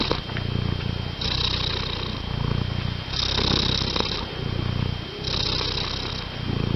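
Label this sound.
cat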